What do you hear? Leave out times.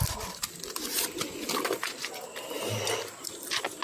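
Dry leaf litter and twigs rustling and crackling.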